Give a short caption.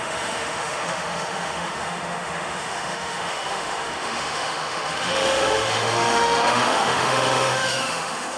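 Straight-piped exhaust of a 1993 Dodge Cummins 5.9 L inline-six turbo diesel, heard from inside the cab.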